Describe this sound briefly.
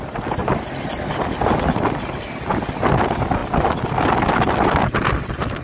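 Quad ATV engine running as it tows riders on boards through shallow floodwater, with the hiss of water spray; the noise rises and falls unevenly.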